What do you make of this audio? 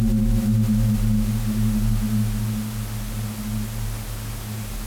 Sound effects > Human sounds and actions
Hollow metallic sound produced by striking a metal pipe.